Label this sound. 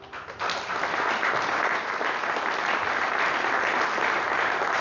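applause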